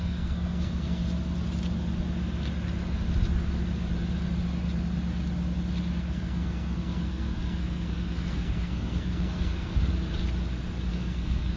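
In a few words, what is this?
tractor engine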